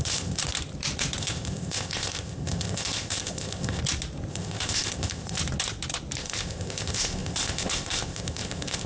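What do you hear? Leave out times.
Fire burning in a fireplace, crackling steadily with frequent small irregular pops and snaps over a low steady rumble.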